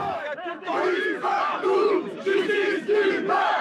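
A crowd of protesters shouting, many voices over one another, with brief lulls.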